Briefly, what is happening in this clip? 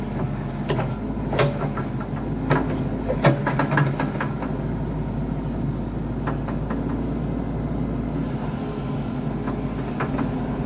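Hitachi Zaxis mini excavator's diesel engine running steadily as it digs earth.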